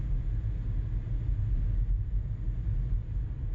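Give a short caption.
Car driving at steady speed, heard from inside the cabin: an even low rumble of road and engine noise.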